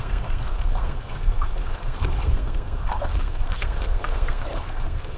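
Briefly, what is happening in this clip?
Wind buffeting the microphone on a sea kayak's deck as a heavy, steady rumble, with water splashing and slapping against the hull and paddle as the kayak is paddled through wind-driven chop.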